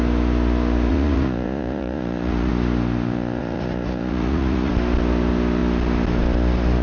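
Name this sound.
electrical hum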